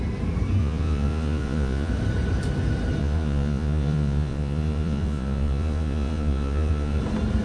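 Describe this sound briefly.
Boeing 757's jet engines spooling up for takeoff, heard from the passenger cabin.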